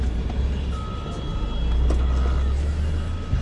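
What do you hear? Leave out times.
Heavy diesel engines rumbling steadily.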